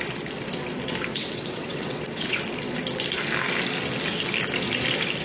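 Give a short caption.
Pieces of blacknose shark frying in a hot oil and butter mix in a skillet.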